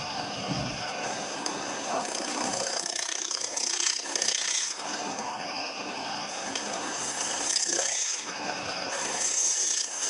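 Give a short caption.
Wood being turned on a lathe: a hand-held turning chisel cuts and scrapes a spinning wooden blank for a spinning top, a steady shaving noise that swells and eases as the tool bites, over the lathe's running hum.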